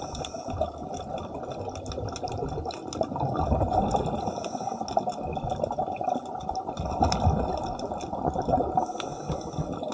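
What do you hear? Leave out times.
Underwater.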